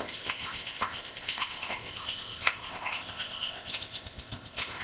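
Butcher's cleaver chopping beef on a round wooden log block: sharp, unevenly spaced chops, about two a second, over a steady hiss.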